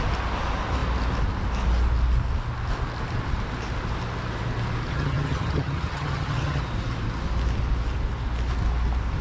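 Steady, loud, low rumble of outdoor background noise, heaviest in the bass, with no distinct event standing out.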